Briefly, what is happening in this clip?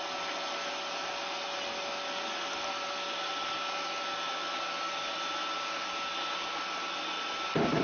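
iRobot Roomba robotic vacuum running, a steady whir of its vacuum motor and brushes with a few faint steady tones.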